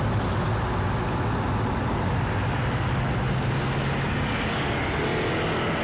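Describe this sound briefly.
Busy city street traffic: cars and buses running and passing in a steady rumble.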